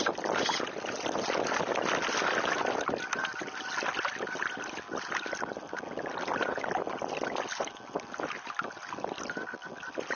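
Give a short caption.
Water rushing and splashing against the hull of a radio-controlled Mini 40 hydrofoil trimaran under sail, picked up close from a camera mounted on board, with wind buffeting the microphone.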